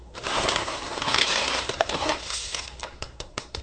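Dry cornflakes crackling and crunching as they are handled into a plastic food container: a dense crunch for about two and a half seconds, then a string of separate small crackles.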